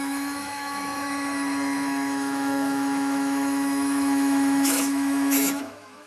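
Electric drive of a large model Panavia Tornado running under test at one steady pitch, with two short rasps shortly before it stops about five and a half seconds in.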